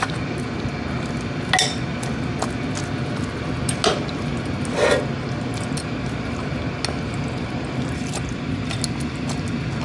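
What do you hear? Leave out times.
Metal spoon clinking and scraping against a black clay pot as braised chicken pieces are basted and turned, in scattered clusters of sharp clicks.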